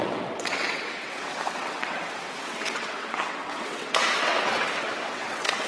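Hockey skate blades scraping and hissing on the ice, with a louder scrape starting about four seconds in, and several sharp clicks of puck and stick.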